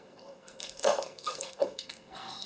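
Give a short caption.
Plastic gallon water jug handled and opened, with a few light clicks.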